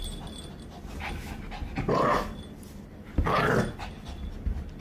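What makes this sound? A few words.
dog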